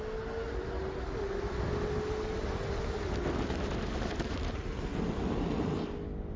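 2017 BMW X6M's twin-turbo V8, on downpipes, intakes and an E85 tune, at full throttle, heard from inside the cabin: the engine note climbs and steps down through two quick upshifts under heavy road and wind noise. Near the end the throttle lifts and the sound drops.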